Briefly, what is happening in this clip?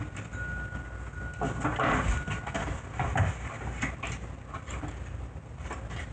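Playing cards being handled and laid down one by one onto a table: soft, irregular taps and slides.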